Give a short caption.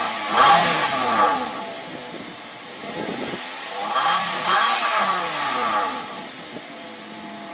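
Toyota Corolla LE's 1.8-liter four-cylinder engine heard at the exhaust tailpipe.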